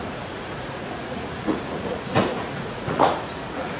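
Steady outdoor background noise, with two short sharp sounds a little under a second apart in the second half, the second one louder.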